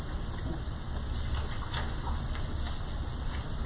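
Steady low rumble of room noise, with a few faint light rustles above it.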